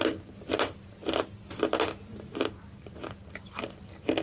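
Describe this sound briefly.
Sticks of slate bitten and chewed close to the microphone.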